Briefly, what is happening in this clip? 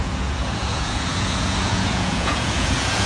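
Road traffic: cars driving past close by, a steady engine and tyre noise.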